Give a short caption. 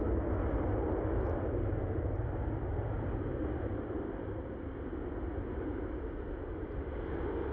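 Airbus A380's four jet engines running at high power during the landing roll-out on a wet runway, most likely in reverse thrust to brake hard.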